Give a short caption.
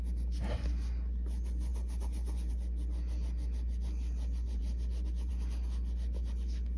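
Coloured pencil scratching over paper in short, rapid, repeated shading strokes, over a steady low hum.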